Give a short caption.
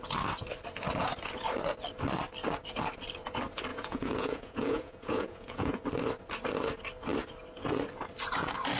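Crushed flavoured ice chewed close to clip-on microphones: a rapid, uneven run of crisp crunches and cracks, with short pauses between mouthfuls.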